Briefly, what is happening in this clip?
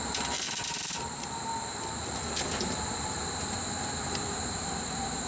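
Steady high-pitched insect chorus over a low rumble, with scattered small clicks of a screwdriver and wires being worked on an electrical contactor.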